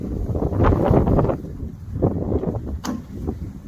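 Wind buffeting the camera microphone, swelling in the first half, with two short knocks near the end.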